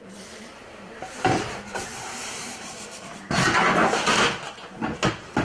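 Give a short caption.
Stiff model-kit parts sheets sliding and rubbing against each other and a cardboard box as they are handled, in several scraping bursts after a quiet start.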